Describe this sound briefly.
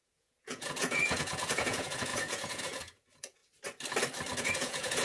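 Sewing machine stitching through fabric in two runs.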